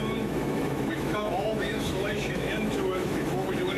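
A man's voice talking, indistinct, over a steady low hum that runs unbroken underneath.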